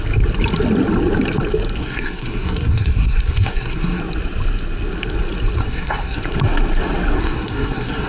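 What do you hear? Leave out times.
Underwater sound picked up through an action camera's housing: a muffled rumble and wash of moving water, with many scattered sharp clicks and crackles.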